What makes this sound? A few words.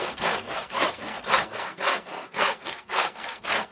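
hand saw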